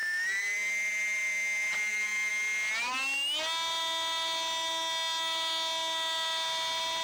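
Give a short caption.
ParkZone Stryker flying wing's electric motor and propeller whining under power, heard from the onboard camera.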